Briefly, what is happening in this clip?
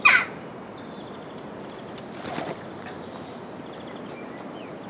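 Jackdaws calling.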